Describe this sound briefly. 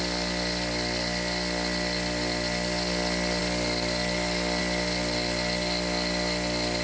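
Bench grinder running steadily.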